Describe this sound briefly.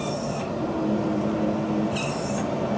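Engine hoist lowering a hanging V8 engine on its chain.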